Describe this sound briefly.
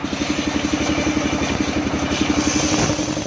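Engine-driven homemade circular sawbench running steadily while its blade rips coconut-palm wood.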